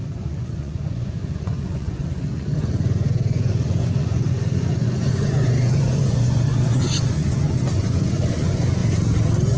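A motor engine running with a steady low hum, growing louder about two seconds in and then holding steady.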